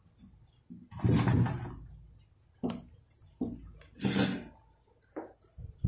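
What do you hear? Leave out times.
Handling noise from working on an opened cassette player.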